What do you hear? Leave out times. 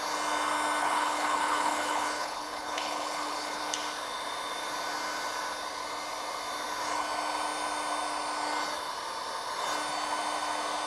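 Hand-held heat gun blowing with a steady hum and hiss, heating vinyl wrap film to soften it so it can be worked around the edges.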